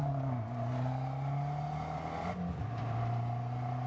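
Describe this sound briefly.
Fiat 500 Abarth's turbocharged 1.4-litre four-cylinder with an aftermarket Skytune exhaust, heard from inside the cabin, accelerating through the gears.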